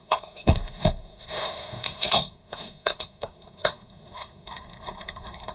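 Handling noises from a metal volume pedal and its case: a run of light clicks, metallic clinks and knocks, with a short rustle just before the loudest knock about one and a half seconds in, as the pedal is turned over and set down for unscrewing.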